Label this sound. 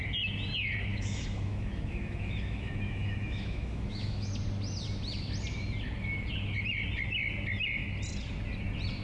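bird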